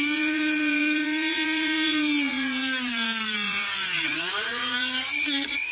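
Handheld rotary tool whining steadily as its bit grinds into the end of a small wooden strip. The pitch sags from about two and a half seconds in, is lowest a little after four seconds as the bit is pressed into the wood, then climbs back, with a few sharp clicks near the end as the tool is lifted away.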